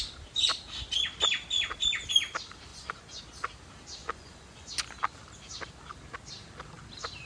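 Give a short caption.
Close-miked eating sounds from enoki mushrooms being slurped and chewed: many short wet mouth clicks and smacks.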